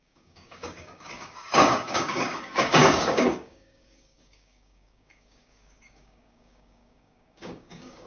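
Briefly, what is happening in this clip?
Kitchen cookware handled out of view.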